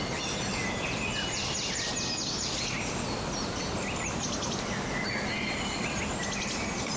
Erlangen, Deutschland - woodpecker
woodpecker at moenau forest, some other birds -